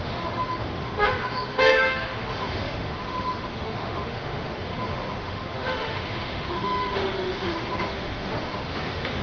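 Car-factory assembly-hall noise: a steady machinery hum with a faint high whine. It is broken by two short, loud horn toots just over a second in and a fainter toot about six seconds in.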